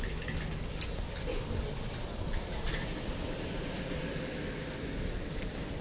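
City street ambience: a steady low rumble of road traffic, with a few faint clicks and knocks over it.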